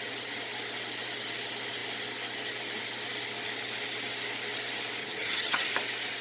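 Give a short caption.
Food sizzling steadily in a hot pan on the stove.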